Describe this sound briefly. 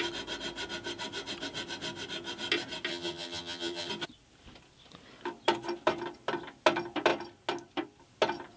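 A hand file rasping on enamelled steel, cutting a groove into the bandsaw's frame housing.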